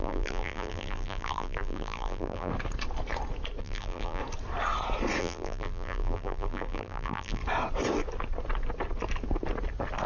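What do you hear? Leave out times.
Close-miked eating of saucy spicy noodles: wet chewing and clicking mouth sounds throughout, broken by several louder slurps as noodles are drawn into the mouth. A faint low hum lies underneath.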